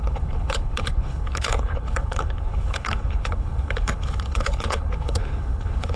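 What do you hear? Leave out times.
Irregular crackling and snapping of dry twigs and brush, with rustling, as a person in a ghillie suit crawls over rocky scrub.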